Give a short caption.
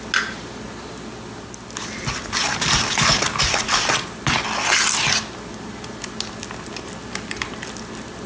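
Spoon stirring a thick, wet batter in a stainless steel bowl: faint, soft wet stirring and scraping in short spells, with a few light clicks of the spoon against the bowl.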